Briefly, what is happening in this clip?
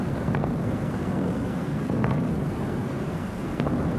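Fireworks shells bursting, their booms running together into a continuous low rumble.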